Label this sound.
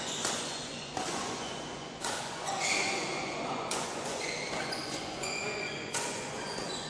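badminton rackets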